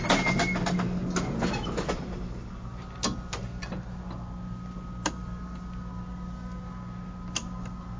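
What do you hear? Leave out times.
Sharp single clicks of the toggle switches in an Otis elevator car's service cabinet being flipped, over a steady low machine hum.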